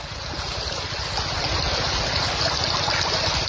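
Shallow river water running and trickling over rocks, with light splashing of water stirred by a hand.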